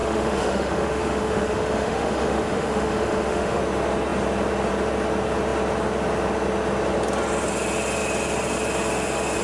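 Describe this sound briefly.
CNC machine spindle running an inertia-actuated back spotfacing tool (Steiner flywheel-style Autofacer), cutting metal at the back of a bore: steady machining noise.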